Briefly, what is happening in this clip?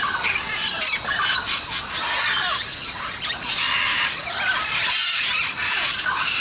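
Tropical forest ambience with scattered bird calls over a steady high-pitched whine.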